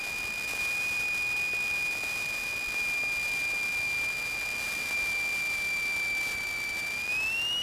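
Cessna 172RG stall warning horn sounding one steady high tone, its pitch rising about six and a half seconds in. This is the sign of the wing nearing the stall as the airplane is flared for touchdown.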